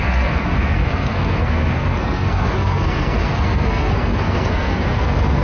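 Steady road traffic noise with a low rumble of passing vehicles.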